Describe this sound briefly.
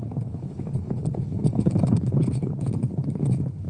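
Cabin noise of a 1999 Volkswagen Beetle on the move.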